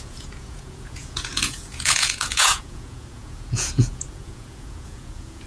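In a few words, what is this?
plastic toys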